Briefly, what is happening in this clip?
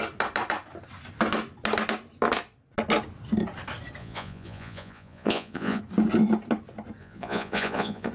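Hand tools knocking and scraping on pine table-leg parts on a wooden workbench: irregular clusters of sharp taps and clatters with rough rubbing between them.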